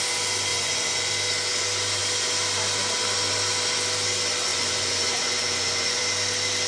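Vertical hot air popcorn machine running: a steady blower whir with a constant low hum and a few thin steady tones above it.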